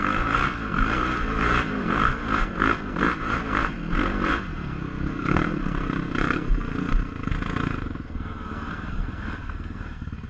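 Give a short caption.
Quad bike (ATV) engine running on a rough dirt trail.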